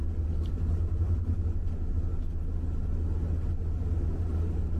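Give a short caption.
City bus driving along, heard from inside: a steady deep engine drone with road and tyre noise.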